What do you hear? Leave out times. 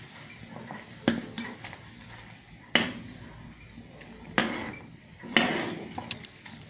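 A kitchen utensil clanking against a cooking pot.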